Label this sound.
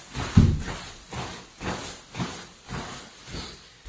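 footsteps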